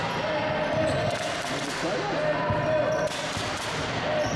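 Basketball game sounds in a gym: a ball bouncing on the court amid the steady din of players' and spectators' voices.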